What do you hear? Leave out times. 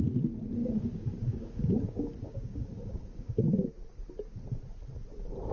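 Muffled, surging underwater rumble and gurgling of moving water heard through a submerged camera's housing.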